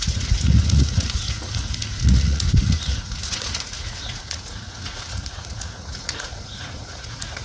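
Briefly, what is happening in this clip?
Wood fire burning in a metal brazier, crackling with scattered small pops.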